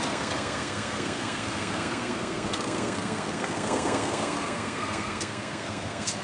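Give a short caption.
Steady street traffic noise.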